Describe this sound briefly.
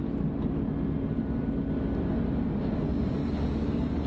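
Ponsse Buffalo forwarder's diesel engine running steadily with a constant hum, with a few brief knocks.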